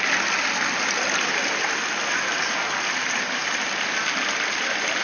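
Outdoor fountain's water jets splashing steadily into its pool, a continuous even rush of water.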